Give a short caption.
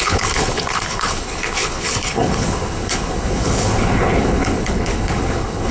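A small vitamin C drink-mix packet crinkling and being torn open by hand.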